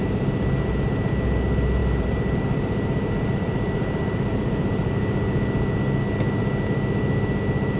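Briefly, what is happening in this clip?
Steady drone of industrial machinery, with a constant high-pitched whine over a low hum.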